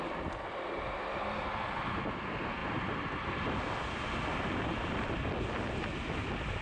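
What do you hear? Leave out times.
Wind rushing over the microphone as a Teverun Fighter Supreme 7260R electric scooter rides at speed in its third speed mode.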